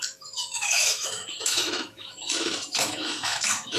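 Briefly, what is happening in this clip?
Biting and chewing chunks of frozen green ice close to the microphone: irregular wet, crackly crunches and slurps of melt water.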